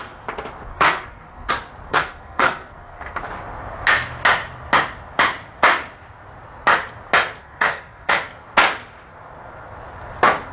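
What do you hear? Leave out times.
Claw hammer driving nails into 2x4 studs and spacer blocks.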